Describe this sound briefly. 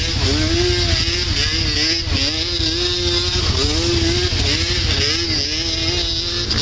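Quad (sport ATV) engines revving up and falling back over and over as the riders accelerate and turn on dirt, with a steady low rumble underneath.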